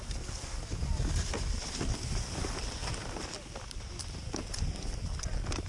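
Wind buffeting an action camera's microphone, a steady low rumble, with a few separate sharp clicks as gloved hands work the snowboard bindings.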